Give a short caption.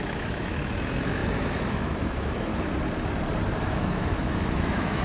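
Road traffic over a railway level crossing.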